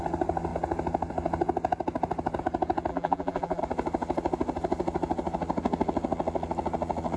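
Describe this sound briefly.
Helicopter flying low overhead, its rotor blades beating in a rapid, steady chop.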